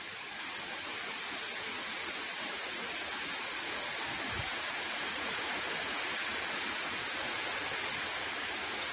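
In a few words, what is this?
wind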